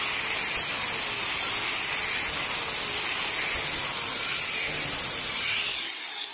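Electric angle grinder with a sanding pad and an old sandpaper disc, running steadily as it sands old paint off painted wood. About five and a half seconds in it is switched off and its motor winds down.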